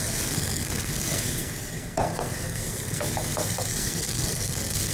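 Silicone spatula stirring and scraping a thick semolina and potato dough in a nonstick frying pan over a soft, steady sizzle of frying. A few sharp knocks of the spatula on the pan, the loudest about two seconds in.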